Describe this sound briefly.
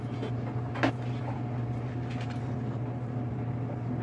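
Scattered clicks and taps from wires, plastic plug connectors and hand tools being handled during go-kart wiring, about a dozen of them.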